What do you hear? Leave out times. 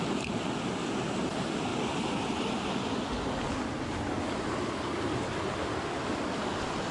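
Fast-flowing mountain creek rushing over rocks and small cascades, a steady wash of water, with a few faint ticks.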